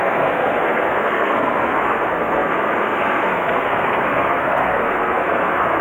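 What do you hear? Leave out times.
Mountain stream water rushing steadily over rocks.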